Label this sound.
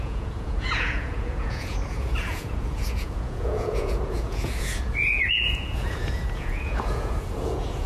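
bird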